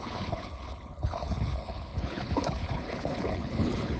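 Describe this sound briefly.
Choppy sea water lapping and splashing in small irregular slaps, over a low steady rumble of wind.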